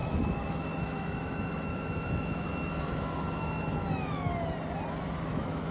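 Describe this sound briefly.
Two airport fire-rescue truck sirens wailing slowly and overlapping, each rising, holding its pitch.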